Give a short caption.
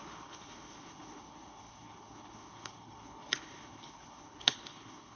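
Crescent diagonal cutters snipping off the ends of a rubber tire-repair plug close to the tread.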